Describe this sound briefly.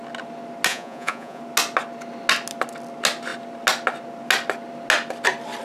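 Thin 3D-printed plastic mesh being picked and broken out of the cutouts of an enclosure panel with a metal tool and fingertips: irregular sharp clicks and snaps.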